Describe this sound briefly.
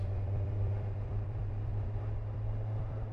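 Motorcycle engine running under way.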